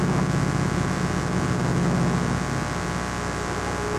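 Steady drone of aircraft engines on an old film soundtrack, over constant hiss; the low drone thins out about two-thirds of the way through.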